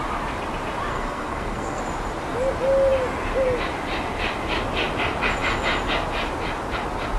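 Birds calling: a three-note hooting call, its middle note the longest, about two and a half seconds in, then a rapid run of short calls, about three or four a second, that fades away near the end.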